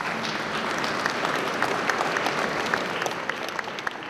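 Audience applauding, the clapping swelling in the first second and thinning out toward the end.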